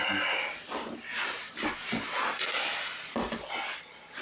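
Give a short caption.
Handling noise: clothing and cloth rustling in irregular spells, with a few soft knocks, as a person shifts about on the floor and settles a kitten in his lap.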